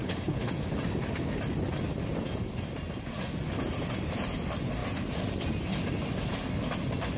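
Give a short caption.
Freight train of boxcars rolling past, their steel wheels clicking steadily over the rail joints.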